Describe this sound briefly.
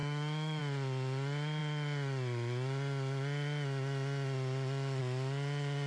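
Two-stroke chainsaw cutting into the base of a melaleuca trunk, its engine pitch rising and falling as the chain bogs in the wood.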